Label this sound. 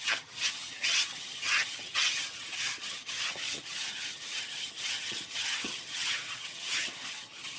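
plastering float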